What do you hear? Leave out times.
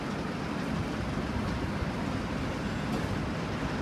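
Steady low rumbling background noise.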